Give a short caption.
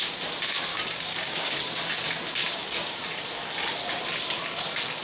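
Heavy rain falling steadily on a flooded concrete yard, a dense patter of drops and splashes.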